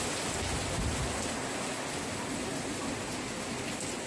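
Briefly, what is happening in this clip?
Heavy rain falling steadily, an even hiss with scattered taps of drops.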